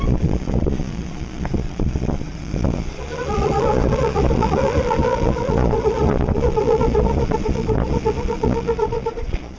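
Toyota FJ40 Land Cruiser crawling up slickrock: low engine rumble with wind buffeting the microphone. From about three and a half seconds in, a steady whine holds for about six seconds, then fades.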